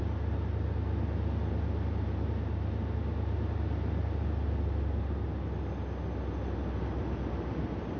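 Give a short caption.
Anchor-handling tug supply vessel's engines and propellers running with a loud, steady low drone.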